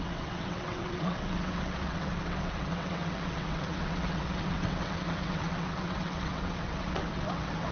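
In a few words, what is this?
concrete mixer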